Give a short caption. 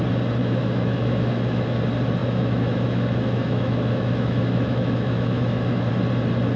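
Steady low mechanical hum of room noise.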